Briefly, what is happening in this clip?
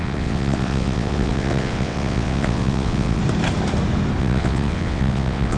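Open-air field ambience: a steady low rumble of wind and distant traffic with faint, indistinct voices of players, and a few light clicks.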